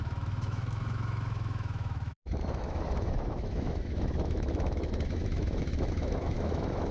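Yamaha R15 V3's single-cylinder engine running at low speed over a rough dirt track, a steady low engine note. The sound drops out for an instant about two seconds in, and the engine carries on with more rushing noise over it.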